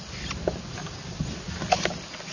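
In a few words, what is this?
shrike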